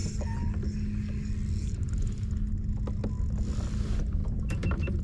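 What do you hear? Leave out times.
Wind buffeting a microphone out on open water, under a steady low hum, with scattered light clicks and knocks from the fishing gear and kayak.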